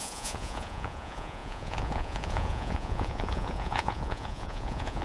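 Wind buffeting the microphone: a heavy low rumble that swells in the middle, with scattered small clicks and rustles over it.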